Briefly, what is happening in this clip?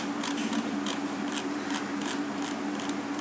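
Computer mouse scroll wheel ticking.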